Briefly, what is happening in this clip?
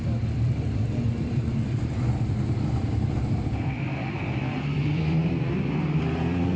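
Several Legends race cars' Yamaha motorcycle engines running together as a steady low rumble.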